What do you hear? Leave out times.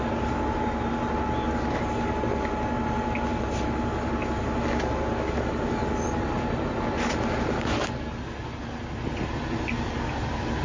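Heavy-duty tow truck running on the road, heard from inside the cab.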